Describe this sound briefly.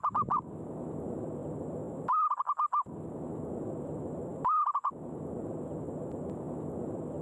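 Zebra dove's short rolling 'kerr' call.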